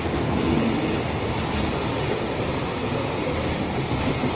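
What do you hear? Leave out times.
EF65 electric locomotive hauling a long container freight train past at speed.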